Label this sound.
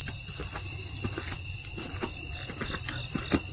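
insects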